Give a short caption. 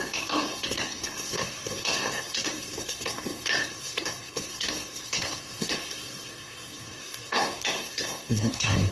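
Onion and ginger sautéing in hot oil in a stainless steel pan: a steady sizzle.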